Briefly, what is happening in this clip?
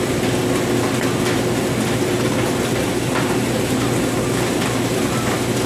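Freshly microwaved bacon sizzling and crackling on the conveyor of a 915 MHz industrial microwave oven, with a few sharp pops, over the steady hum of the running conveyor line.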